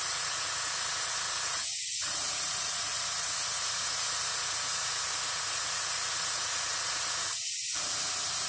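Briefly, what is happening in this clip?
Master airbrush gun blowing a steady stream of compressed air: a continuous hiss as air is blown over wet alcohol ink on paper to push and spread it.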